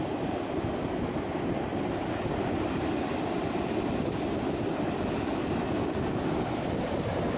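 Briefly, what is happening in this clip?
Ocean surf washing onto a beach, a steady rush of noise with no distinct breaks.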